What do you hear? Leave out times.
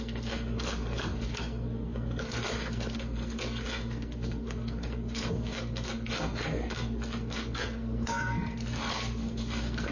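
Foil cream cheese wrapper crinkling while a silicone spatula scrapes and taps the cream cheese into a stainless steel mixing bowl: a steady run of small clicks and rustles.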